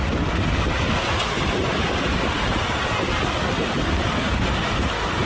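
Kubota tractor's diesel engine running steadily while plowing, with wind noise on the microphone.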